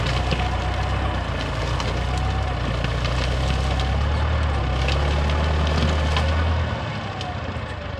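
Tractor engine running under load as it pushes through scrub, with a wavering whine over the low drone and scattered sharp snaps of brushwood breaking. The low engine drone falls away about seven seconds in.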